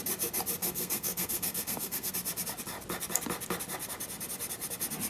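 Green coloured pencil shading back and forth on paper, colouring in an area: a faint, quick, even rhythm of about six strokes a second.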